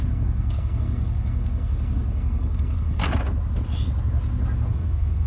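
A boat's engine running steadily, a continuous low rumble, with one short scraping rasp about three seconds in.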